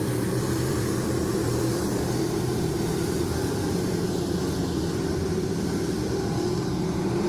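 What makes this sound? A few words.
race car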